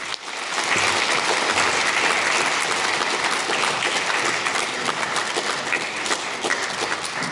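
Audience applauding: a few scattered claps, then steady applause from about half a second in.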